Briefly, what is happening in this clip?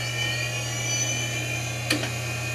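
Power Macintosh 7500 running just after power-on: a steady whir from its fan and drive over a low hum, with faint high whines creeping up in pitch.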